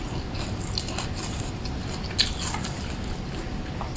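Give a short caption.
A person chewing crisp raw vegetables and leafy greens close to the microphone.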